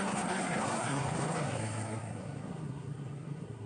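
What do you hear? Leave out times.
A road vehicle passing by.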